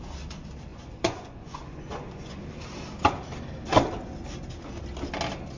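Sheet-metal top panel and fan grille of an outdoor AC condenser unit being handled and seated on the cabinet: scraping with about four sharp metal knocks, the loudest two around two and a half and three and a half seconds in.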